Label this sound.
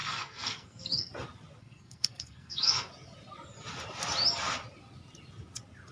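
bird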